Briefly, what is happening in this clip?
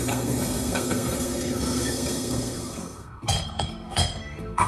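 Water pouring into a tall glass bottle, the tone of the filling rising slowly as the bottle fills.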